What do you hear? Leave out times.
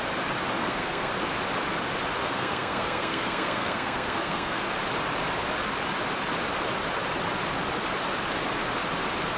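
Mountain headwater stream rushing over boulders and small cascades: a steady, even rush of water.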